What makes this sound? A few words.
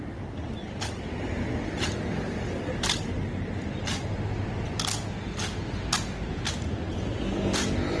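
footsteps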